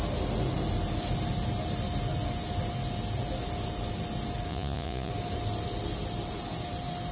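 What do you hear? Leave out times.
Steady jet aircraft turbine whine.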